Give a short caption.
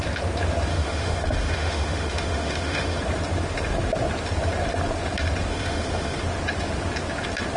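Underwater ambience: a steady low rumble of water moving against the camera housing.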